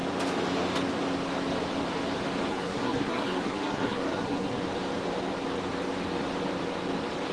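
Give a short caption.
Steady roar and low hum of a commercial kitchen's burners and extraction fans.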